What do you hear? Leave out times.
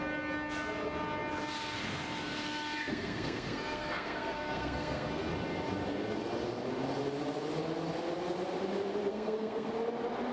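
81-717/714 metro train standing with a steady hum.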